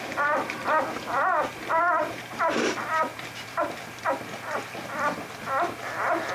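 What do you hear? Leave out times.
Very young vizsla puppies squeaking and whimpering in short, high, wavering calls that come in irregular clusters.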